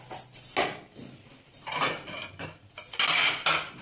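Dishes clattering on a kitchen counter: a sharp knock about a second in, then a louder, longer rattle of crockery and steel bowls near the end.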